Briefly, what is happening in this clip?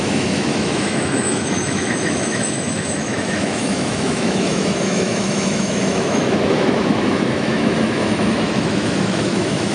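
Train passing.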